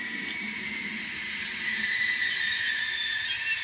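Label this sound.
model train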